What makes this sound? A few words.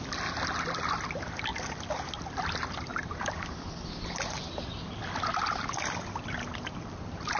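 lapping water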